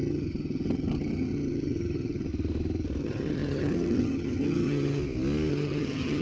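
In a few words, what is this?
motorcycle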